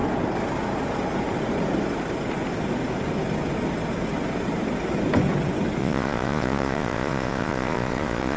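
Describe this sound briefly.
Mercedes-Maybach S600 sedan driving up and pulling in: a low, steady rumble of engine and tyres on pavement.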